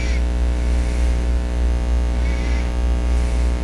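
Steady low electrical hum in a quiet room, with a couple of faint brief squeaks.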